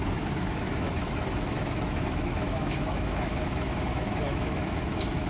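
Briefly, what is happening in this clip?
Tow truck engine idling steadily.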